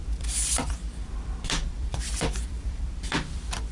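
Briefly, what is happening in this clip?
Tarot cards being laid down one by one on a tabletop: a string of light taps and slaps at irregular intervals, with a little soft sliding of card on card.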